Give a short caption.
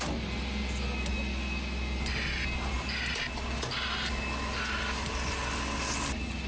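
Front-loading garbage truck's engine running as its front lift arms come down after emptying a bin.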